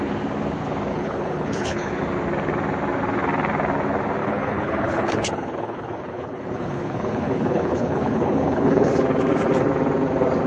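Helicopter overhead, its rotor beating steadily. The sound dips briefly about five and a half seconds in, then grows louder toward the end.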